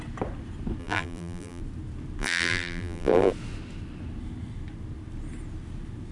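Metal clicks from pliers working a thin steel throttle linkage wire: a few light ticks, then two sharp snaps a couple of seconds in, about a second apart, the first ringing briefly.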